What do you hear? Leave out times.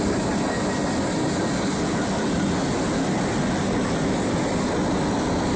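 Freight train cars (boxcars and centerbeam flatcars) rolling past at a grade crossing, a steady, unbroken noise of wheels on rails, heard from inside a car.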